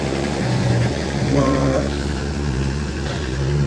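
Pickup truck engine running steadily at low speed as the truck drives past on a rough dirt road, with a short burst of a person's voice about one and a half seconds in.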